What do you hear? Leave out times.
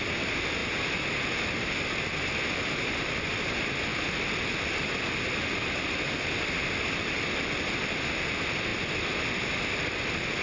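Steady, unvarying noise of a helicopter in flight: its engine and rotors blending with wind across the camera's microphone into one even hiss and rumble.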